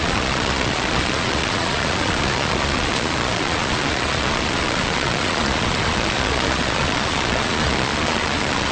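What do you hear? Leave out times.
Shallow rocky river rushing steadily over stones and small rapids.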